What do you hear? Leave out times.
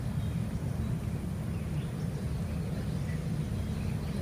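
Open-air morning ambience: a steady low background rumble, with faint scattered bird chirps over it.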